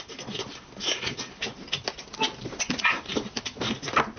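Dog eating, with a fast, irregular run of short chewing and smacking clicks.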